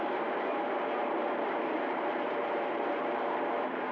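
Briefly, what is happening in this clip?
CB radio receiver picking up a signal with no clear speech.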